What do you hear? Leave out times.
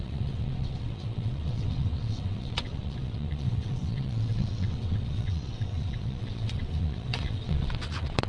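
Car interior noise while driving.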